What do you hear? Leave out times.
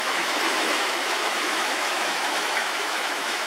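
Steady, unbroken rushing noise, even in level, with no distinct calls or knocks.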